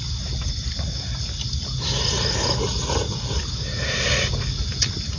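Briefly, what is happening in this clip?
A steady chorus of night insects keeps up a continuous high chirring.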